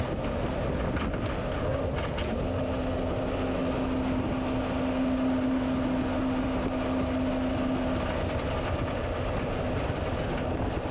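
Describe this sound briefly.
Jet boat engine running steadily at speed under the rush of river water and wind, its pitch shifting slightly a few times.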